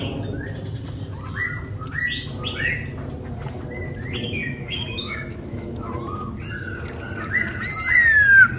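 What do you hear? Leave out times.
Caged laughingthrushes singing.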